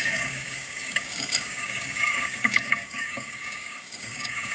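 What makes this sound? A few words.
wind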